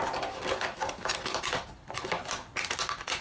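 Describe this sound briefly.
Thin plastic membrane sheets of a membrane keyboard crinkling and crackling as they are peeled apart and handled, with many irregular small clicks.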